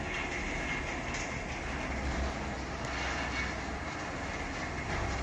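Inclined elevator car running along its rails up the sloped shaft: a steady rumble and hiss with a few faint clicks.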